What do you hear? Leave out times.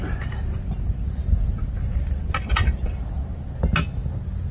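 Steel tire irons clanking and scraping against a steel tractor wheel rim while a tire bead is pried off by hand.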